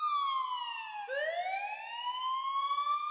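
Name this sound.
siren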